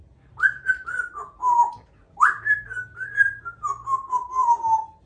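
Congo African grey parrot whistling two phrases, each a run of clear notes stepping down in pitch. The second phrase is longer and opens with a quick upward swoop.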